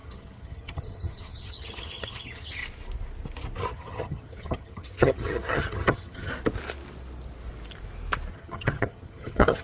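A bird chirps in a quick run of short high notes that step down in pitch, and chirps again near the end. In between come a string of sharp clicks and knocks from food or utensils being handled.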